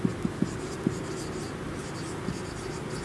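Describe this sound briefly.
Marker pen writing on a whiteboard: faint, irregular taps and strokes over a steady low background hum.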